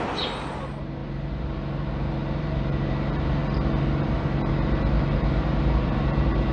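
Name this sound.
bird, motor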